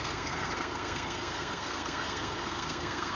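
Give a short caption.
Piling machine's stationary engine running steadily.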